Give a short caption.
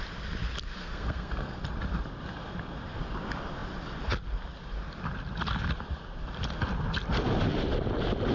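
Churning whitewater of a flooded river in a hole, washing right over the microphone: a loud, steady rush of water.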